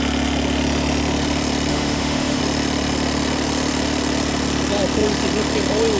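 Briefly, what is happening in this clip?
Talon 150 cc buggy engine idling steadily.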